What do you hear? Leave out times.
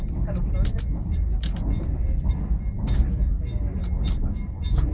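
Inside a vintage passenger coach hauled by an Hr1 steam locomotive: a steady low rumble from the moving train, with frequent knocks and rattles from the wheels and the coach.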